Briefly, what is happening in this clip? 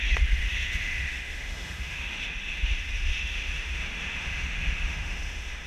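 Wind buffeting the microphone of a camera carried by a downhill skier, under the hiss of skis scraping over packed snow. The scraping swells with each turn.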